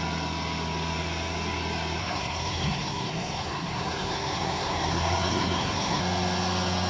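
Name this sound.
leaf blower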